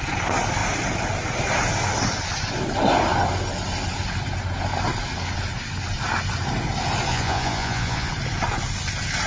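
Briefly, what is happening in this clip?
Water jetting under pressure from a broken pipe: a steady hiss, with occasional short splashes as a baby elephant plays in the spray.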